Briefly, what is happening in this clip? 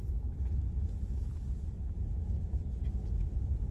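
A car driving along a road, heard from inside the cabin as a steady low rumble of engine and tyres.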